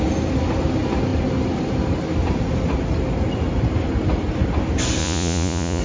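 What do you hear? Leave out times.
Hiroden 3900-series articulated tram pulling away and rolling off over the station tracks: a steady low rumble of wheels and running gear.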